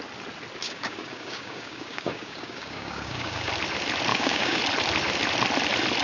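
Hot-spring water pouring steadily into a pool. It comes in about three seconds in and swells to a constant rush.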